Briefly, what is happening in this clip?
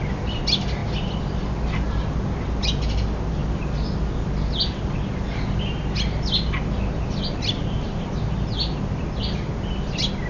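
Small birds chirping outdoors, many short calls in quick irregular succession, over a steady low background rumble.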